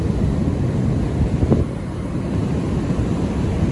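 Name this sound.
ocean surf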